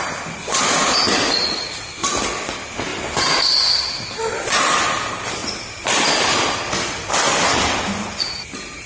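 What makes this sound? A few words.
badminton racket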